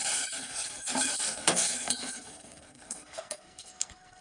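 Steel ladle stirring and scraping lumps of palm jaggery in water in a stainless steel saucepan, metal clinking against the pan for about two seconds, then a few light taps.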